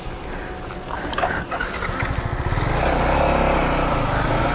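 Motorcycle engine running under throttle as the bike rides. It gets louder about two and a half seconds in and then holds a steady note at speed.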